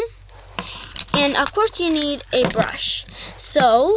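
A voice talking softly, with two short sharp clicks about a second and two and a half seconds in from the plastic toy-phone lip gloss case being handled.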